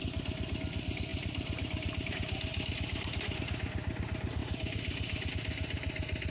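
A small engine running steadily at idle, with a rapid, even pulse.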